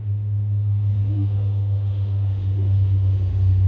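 A steady low rumble that grows slightly louder towards the end.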